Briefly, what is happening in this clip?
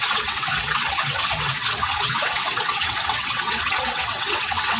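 Water from a terrace wall fountain running down a grooved stone panel and splashing into a small pond basin: a steady, even trickling rush.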